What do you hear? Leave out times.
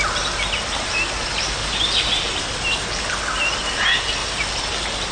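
Outdoor nature ambience: birds calling and chirping over a steady hiss.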